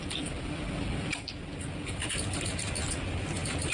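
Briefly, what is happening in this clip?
House cat purring steadily close to the microphone, a low even rumble, with scattered sharp clicks and smacks as it licks and nibbles a person's hand.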